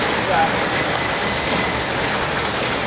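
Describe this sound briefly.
Steady rushing noise of water in an indoor swimming pool, where a swimmer in a life jacket is floating and treading water.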